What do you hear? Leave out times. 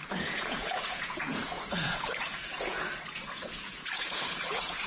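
Water splashing in a swimming pool below a waterfall: a few separate splashes over a steady trickle of water.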